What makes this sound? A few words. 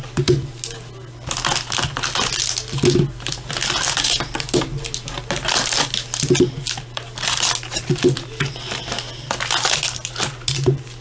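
card packs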